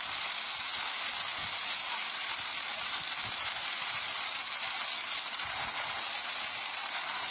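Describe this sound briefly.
Ground-level fireworks, fountains and cakes, giving off a steady, dense crackling hiss, with scattered dull thuds of shots being launched underneath.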